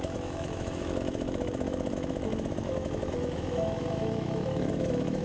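2019 Beta Xtrainer two-stroke dirt bike engine running under way, its pitch stepping up and down with the throttle.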